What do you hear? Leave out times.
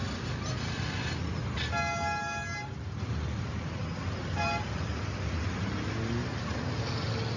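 Vehicle horn honking over a steady diesel engine hum.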